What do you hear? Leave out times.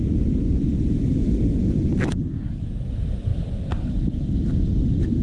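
Wind buffeting the camera microphone: a steady, heavy low rumble. A few short clicks break through.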